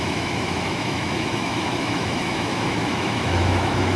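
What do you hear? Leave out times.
Water gushing through the open upper gate paddles and cascading into a canal lock chamber as the lock fills.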